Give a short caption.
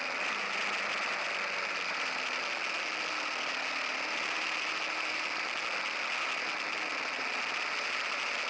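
KTM 1050 Adventure's V-twin engine running at road speed, under a steady rush of wind and tyre noise on the low-mounted camera. The engine note rises and falls gently with the throttle.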